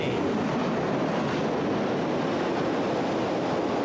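Steady, loud rushing noise with no rhythm or pitch: the same background noise that runs under the talk on either side, with no speech on top of it.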